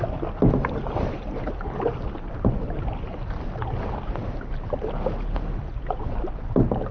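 Kayak paddle strokes dipping and splashing in calm river water, with two sharp knocks, about half a second in and near the end, louder than the rest.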